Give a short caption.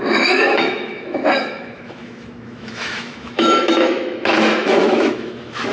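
Heavy steel plates knocked and clanked into position.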